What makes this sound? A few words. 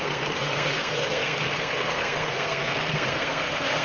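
water channel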